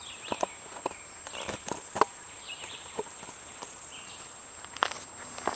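Outdoor ambience: birds chirping now and then over a steady high-pitched whine, with scattered sharp taps and clicks, the loudest about two seconds in and again about five seconds in.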